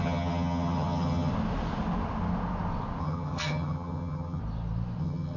rain gutter, tyrševa - seldom rain drops